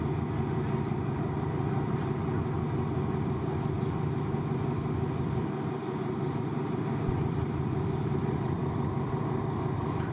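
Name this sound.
diesel locomotive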